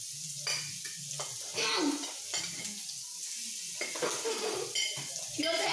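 Meat sizzling on the griddle plate of a tabletop raclette grill, a faint steady hiss, with forks clicking and scraping against plates and the grill a few times, loudest about one and a half seconds in and near the end.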